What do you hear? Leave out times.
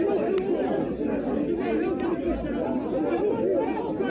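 Loud babble of many men's voices talking over one another in a tightly packed crowd.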